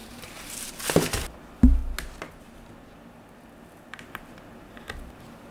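Hands handling a blood pressure cuff and its monitor: a rustle of the cuff fabric, a dull thump about one and a half seconds in, then a few small plastic clicks as the cuff's air hose plug is pushed into the monitor and a front button is pressed.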